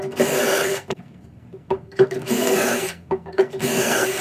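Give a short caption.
Yellow DeWalt cordless drill with a pocket-hole bit boring into pine 1x4 boards through a Kreg K4 pocket-hole jig.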